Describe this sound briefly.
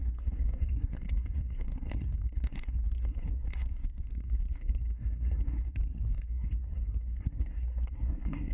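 Wind buffeting the microphone of an action camera on a cyclocross bike riding over grass, a steady heavy rumble with scattered sharp clicks and rattles from the bike over rough ground.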